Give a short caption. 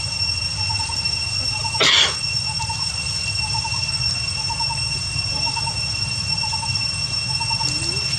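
Outdoor ambience.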